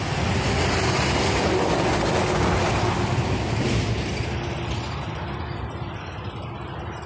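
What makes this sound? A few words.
vehicle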